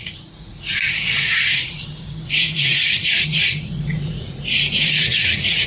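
Paintbrush scrubbing paint onto a textured paper-and-thread collage, heard as three spells of quiet, scratchy back-and-forth strokes, with a light click or two in the first second.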